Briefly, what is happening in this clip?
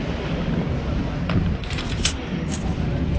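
Wind buffeting the microphone as a steady low rumble.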